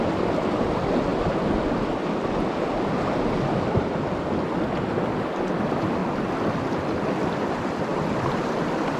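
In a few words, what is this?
river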